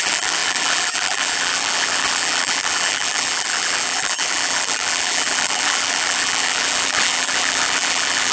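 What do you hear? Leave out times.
Belt-driven wood table saw, slowed to half speed, with a carbide blade cutting through 1/4-inch steel plate.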